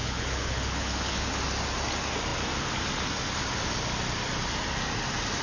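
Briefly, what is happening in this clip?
Road traffic on a wet street: cars and motor scooters passing with a steady hiss.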